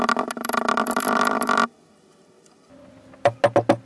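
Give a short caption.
Kinetic sand being cut and scraped with a thin metal blade inside a glass, with the audio played in reverse: three long gritty scraping stretches with sharp taps and clicks of metal on glass between them.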